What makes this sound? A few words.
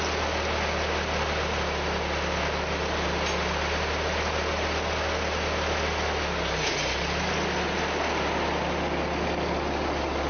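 tractor engine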